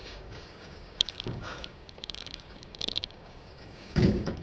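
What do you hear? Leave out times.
A free-climber's hands and shoes knocking and scraping on a building's metal facade fins.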